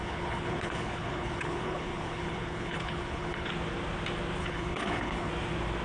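Scattered small clicks and taps of a screwdriver and metal bolt against the plastic steering column of a kids' ride-on jeep as the bolt is worked out, with one louder knock about five seconds in. A steady low hum runs underneath.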